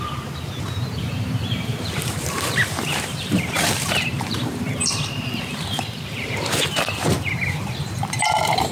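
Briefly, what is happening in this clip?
Hands rustling and patting soil and wood-chip mulch while planting a seedling, with a few soft clicks from a small plastic pot.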